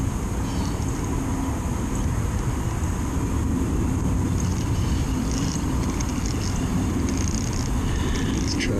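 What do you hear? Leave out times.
Steady low rumble of a light breeze buffeting the camera's microphone.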